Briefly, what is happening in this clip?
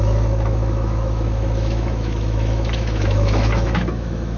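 Diesel engines of a JCB 3DX backhoe loader and a Mahindra tractor running steadily, with scattered knocks and clatters as the loader's bucket works and drops soil into the tractor's trolley.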